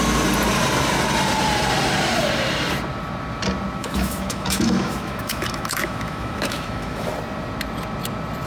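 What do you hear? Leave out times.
Hafco BM-63VE milling machine spindle running while a drill bores into a hardened lathe chuck jaw.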